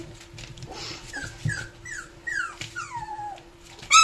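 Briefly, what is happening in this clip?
A litter of nearly five-week-old puppies whimpering and squeaking: many short, high calls that rise and fall.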